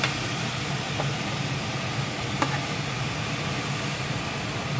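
Marinated beef mince sizzling steadily in hot oil in a steel pot on a low flame, a constant frying hiss over a low hum. A few light clicks of a spoon scraping the bowl as the mince is poured in.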